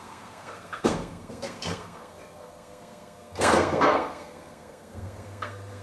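Elevator car: a few small clicks, then a loud short clunk of a door shutting about three and a half seconds in, after which the elevator's drive starts with a steady low hum that grows a little louder as the car begins to move.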